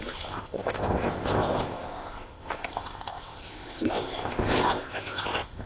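Stream water splashing and sloshing in irregular bursts as a small hooked brown trout is played and brought to hand.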